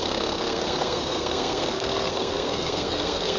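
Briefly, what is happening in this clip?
Go-kart engine heard close up from on board, revving up along the straights and dropping back for the corners: three long climbs in pitch.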